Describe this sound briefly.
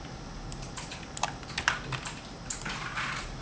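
Keys on a computer keyboard being struck in irregular, scattered clicks, with short pauses between them, as shortcuts are entered during photo editing.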